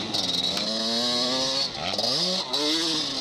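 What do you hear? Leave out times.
Kawasaki KX125's 125 cc two-stroke single-cylinder engine revving hard while racing, its pitch climbing and dropping over and over as the rider accelerates, shifts and chops the throttle, with a few brief drops in loudness. A steady rush of wind runs over it.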